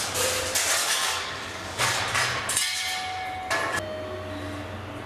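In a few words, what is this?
knocking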